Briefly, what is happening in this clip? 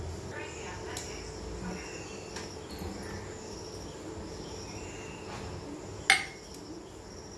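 A spoon clinking against a stainless steel bowl a handful of times as spice powders are added.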